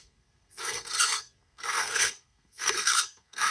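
Small hobby servo whirring in short bursts, about one a second, as it swings a toy car's front-wheel steering from side to side.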